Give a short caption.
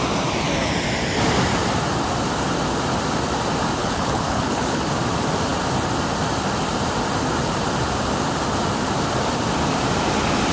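Steady rush of white water pouring over Brooks Falls and through the rapids below, with an abrupt change in its tone a few times.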